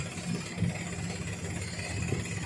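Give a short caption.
A small engine running steadily at idle, a constant low hum.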